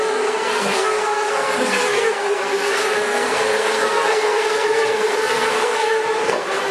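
CART Indy cars' turbocharged V8 engines running at racing speed on the restart, heard from the grandstand as a steady, high engine note.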